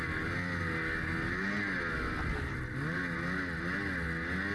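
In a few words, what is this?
snowmobile engine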